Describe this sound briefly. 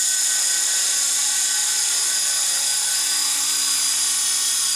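Electric 450-size RC helicopter hovering, a steady high-pitched whine from its motor and spinning rotors.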